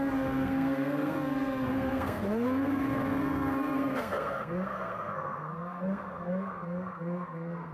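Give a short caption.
Turbocharged mountain snowmobile engine revving up to high revs and held wide open on a hill climb.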